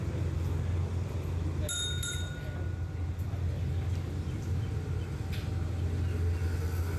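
A diesel locomotive engine idling with a steady low hum, and a single bright metallic ding about one and a half seconds in. Near the end the engine note starts to rise as it throttles up.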